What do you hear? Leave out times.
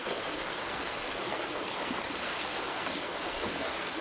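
Steady rain: an even hiss with many individual drops clicking close by, a few louder ones now and then.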